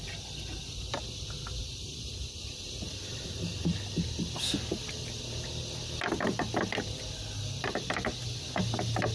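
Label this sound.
pouring liquid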